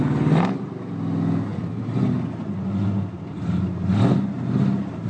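Ford F250's 302 (5.0 L) V8 through dual exhaust with Cherry Bomb Vortex mufflers, revving up and down under load as the truck climbs a loose dirt hill. A few brief thumps stand out, about half a second in, around four seconds in and near the end.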